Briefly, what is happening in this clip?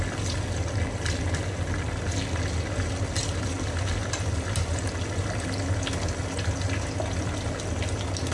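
Snap peas deep-frying in olive oil in a small pan.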